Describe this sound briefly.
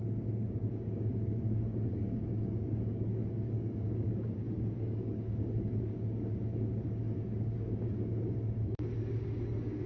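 Case 2188 combine harvester working through standing maize, heard from inside the cab: a loud, even low drone of the engine and threshing machinery. A faint steady whine comes and goes over it.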